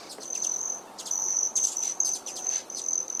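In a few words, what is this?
insect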